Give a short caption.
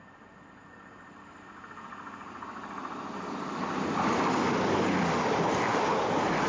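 CrossCountry Voyager diesel multiple unit running through the station.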